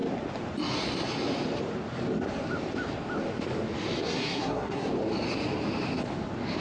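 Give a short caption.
Wind blowing over the microphone at a lakeshore: a steady faint hiss that swells into louder gusts a few times.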